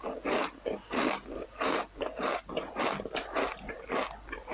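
Close-miked chewing of powdery frozen ice: a steady run of crisp crunches, about two a second.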